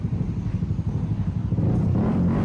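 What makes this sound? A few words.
traffic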